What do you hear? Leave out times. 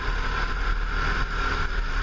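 Go-kart engine running at racing speed, heard from on board, its note rising and falling as the kart accelerates down the straights and slows for corners.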